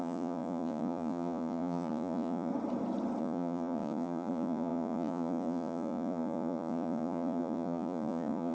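Tap water running steadily from a kitchen faucet and splashing over hair being rinsed into a stainless steel sink.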